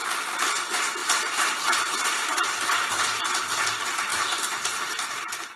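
Audience applauding: a steady, dense clatter of many hands clapping that falls away abruptly near the end.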